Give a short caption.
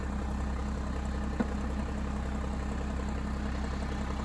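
Mack LE garbage truck's diesel engine idling steadily.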